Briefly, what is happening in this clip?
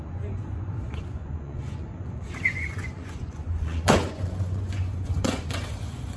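Skateboard on a concrete wallride.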